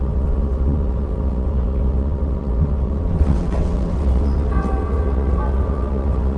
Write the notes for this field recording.
Part of my morning commute on a Blue Line train beginning underground at Belmont CTA station, through the above-ground, elevated station at Western. Tascam DR-40.